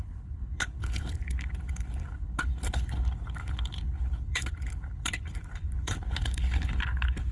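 Metal spoon clinking and scraping in an enamel bowl of dried chickpeas and white beans, with many sharp, irregular clicks as the dry pulses rattle against the bowl. A low steady rumble sits underneath.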